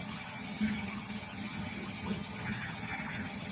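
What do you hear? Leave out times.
Bottle-washing machine running: a steady motor hum with a constant hiss of water spray and spinning brushes, and a few short knocks of glass bottles being handled.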